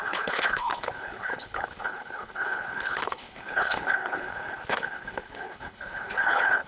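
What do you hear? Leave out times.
Small camera rover knocking and scraping against rock as it goes down a narrow hole.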